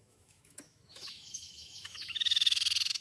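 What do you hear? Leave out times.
Crescent-chested babbler (tepus pipi perak) calling.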